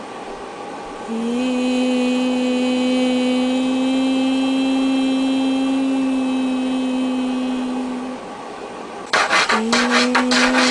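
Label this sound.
humming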